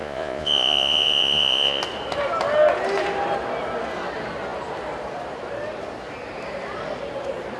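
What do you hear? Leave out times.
Referee's whistle.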